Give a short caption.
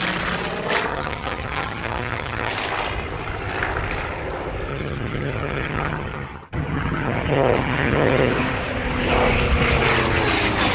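Warbird radial engines and propellers in low display passes, the pitch falling as each aircraft goes by. First comes the Grumman Avenger's Wright R-2600 Cyclone radial.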